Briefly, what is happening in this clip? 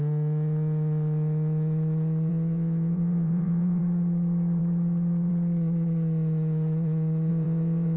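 Motorcycle engine running under way, heard from the rider's seat.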